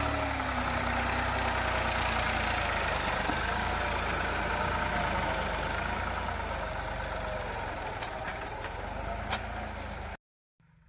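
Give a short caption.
Massey Ferguson 260 tractor's three-cylinder diesel engine running steadily under load while pulling an eleven-tine cultivator through soil.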